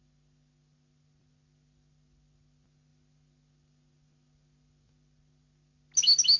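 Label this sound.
goldfinch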